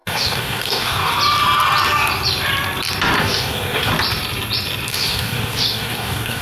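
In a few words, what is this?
rooster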